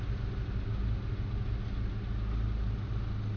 南湖, Dahu Township, Miaoli County - Night highway
Night highway, Outside the convenience store, traffic sound, Insect beeps, Binaural recordings, Sony PCM D100+ Soundman OKM II